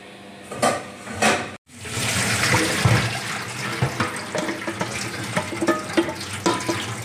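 Two short knocks about half a second in, then water pours and splashes steadily into a stainless steel sink as a pot of parboiled beef tripe is tipped and drained, with small metal clinks along the way.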